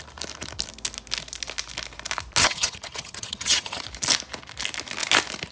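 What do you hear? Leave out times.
Clear plastic wrapper of a hockey card pack being crinkled and torn open by hand, in irregular crackles with several louder, sharp ones scattered through.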